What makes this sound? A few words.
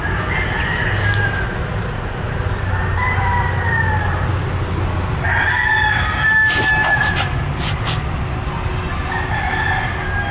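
animal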